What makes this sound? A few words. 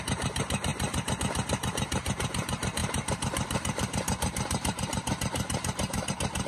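diesel engine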